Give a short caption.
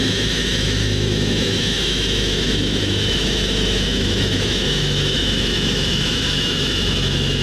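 VW T4 van's turbodiesel engine held at high revs under load on a rolling road, its wheels driving the dyno rollers, with a steady high whine over the engine note.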